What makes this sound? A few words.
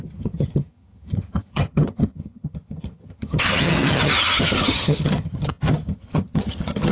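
power drill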